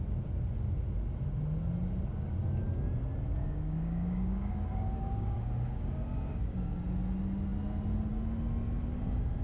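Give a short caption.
Porsche Taycan electric car heard from inside the cabin at speed. Steady low road and tyre rumble runs under an electric whine that climbs in pitch each time the car accelerates, several times over.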